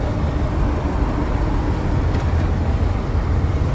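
Steady low rumble of a vehicle engine at idle.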